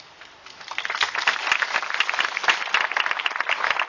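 Crowd applauding, with many hands clapping in a dense, uneven patter that starts about a second in and keeps going.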